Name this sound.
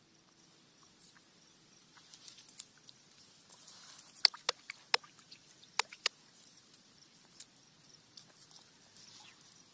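footsteps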